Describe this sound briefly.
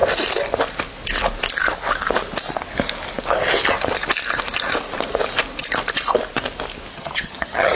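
Close-miked mouth sounds of a person biting and chewing meat off a spicy braised rabbit leg: a dense run of small sharp clicks and smacks.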